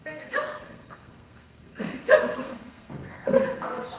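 A dog barking three short times, spaced irregularly over a few seconds.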